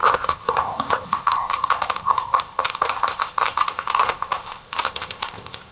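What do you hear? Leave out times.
Fast tapping of long fingernails on a clear plastic eyeshadow palette case: a dense run of quick, light clicks, with short pauses now and then.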